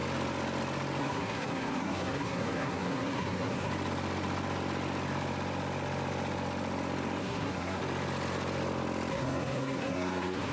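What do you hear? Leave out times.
Massey Ferguson 148 tractor's three-cylinder diesel engine running steadily as the tractor drives along a dirt track.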